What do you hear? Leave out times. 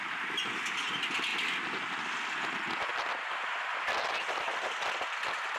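Police vehicle sirens sounding, several loud tones overlapping and slowly shifting in pitch.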